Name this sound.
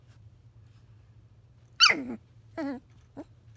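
puppy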